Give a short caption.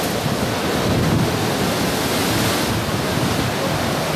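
Heavy storm surf breaking on a pebble beach: a continuous loud rush of crashing waves, with wind buffeting the microphone.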